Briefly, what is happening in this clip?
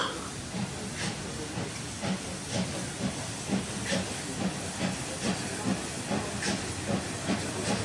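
DRB class 01.10 three-cylinder steam locomotive running under steam.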